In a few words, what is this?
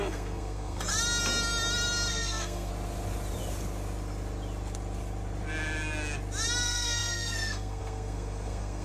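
sheep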